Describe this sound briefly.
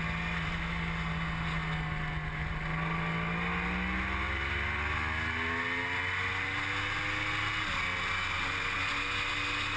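Motorcycle engine at track speed under heavy wind rush.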